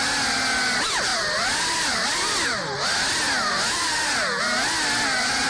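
GEPRC CineLog 35 cinewhoop's four brushless motors and ducted propellers whining loudly. The pitch holds steady for about a second and a half, then repeatedly drops and climbs back about once a second as the throttle is eased and punched through turns.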